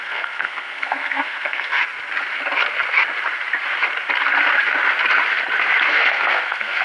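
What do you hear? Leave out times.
Mountain bike riding along a dirt forest trail: a steady hiss of tyres over dirt and leaves, with scattered clicks and rattles from the bike as it goes over roots.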